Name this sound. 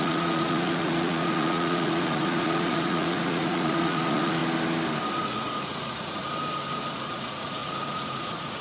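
machine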